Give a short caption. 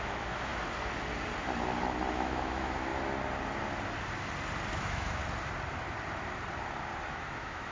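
Road traffic: car engines passing close by, their pitch rising and falling over a steady low engine rumble.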